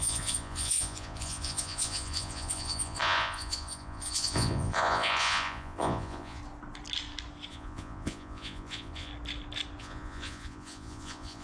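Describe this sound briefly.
Johnny Joint rod ends and their nuts clinking against each other and the steel workbench as they are handled.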